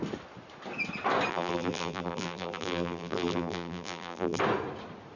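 Horse's hooves knocking on a stock trailer's floor as a yearling steps up and into the trailer: about six heavy, irregular hoof strikes, each with a short ringing tail off the steel trailer.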